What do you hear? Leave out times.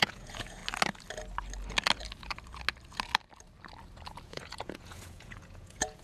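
Australian Kelpie crunching and chewing raw meaty bones right at the microphone, in irregular sharp crunches.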